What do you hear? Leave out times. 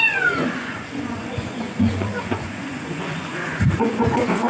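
Aseel chickens calling.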